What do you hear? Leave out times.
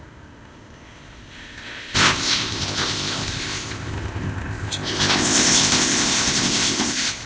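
A hazelnut harvesting machine running with a steady engine hum while a stream of hazelnuts pours and rattles into a bin.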